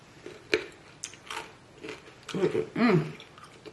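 Mouth chewing a raw carrot stick dipped in ranch, with a few sharp crunches. A short voiced sound with a wavering pitch comes about two and a half seconds in.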